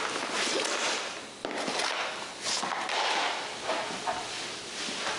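Fabric duffel bag and its contents being handled: irregular rustling and shuffling, with one sharp knock about one and a half seconds in, then footsteps.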